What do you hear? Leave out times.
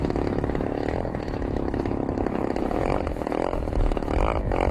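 Engine of a large-scale radio-controlled model warbird running at low throttle as it lands and taxis.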